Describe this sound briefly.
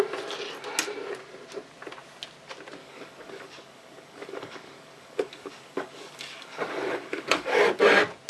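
Hand work on leather: irregular rubbing and scraping strokes, coming in bursts, with scattered light clicks and taps.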